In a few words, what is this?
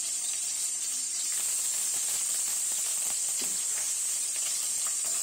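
frying food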